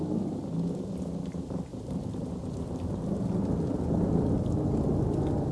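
Deep, continuous rumble like thunder or distant bombardment, growing louder about four seconds in.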